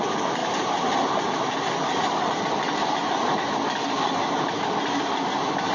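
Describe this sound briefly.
Passenger coaches of an electric-hauled express train rolling past: a steady, unbroken noise of wheels running on the rails.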